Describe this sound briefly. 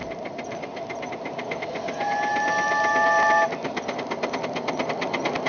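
7¼-inch gauge live steam locomotive hauling a passenger train, its exhaust beating in a quick, even rhythm that grows louder as it approaches.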